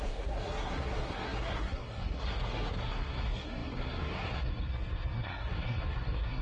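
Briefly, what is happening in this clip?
Large airplane's engines running loud, a heavy low rumble under a rushing noise and a high whine.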